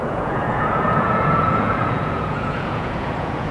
In honor of the 50th anniversary of Six Flags St. Louis, I made multiple recordings in the woods of sounds from the amusement park as I descended the hill to the park from the Rockwoods Towersite off Allenton Road. This was the closest recording of the Screamin' Eagle wooden roller coaster.
Saint Louis County, Missouri, United States, May 2021